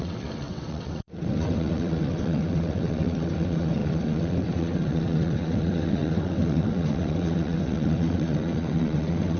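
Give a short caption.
Combine harvester running steadily, a loud, even mechanical din of engine and machinery.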